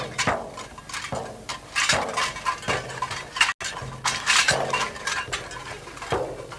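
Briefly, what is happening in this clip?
Nanai shaman's large frame drum beaten with a beater in a fast, uneven rhythm, with bright metallic jingling throughout.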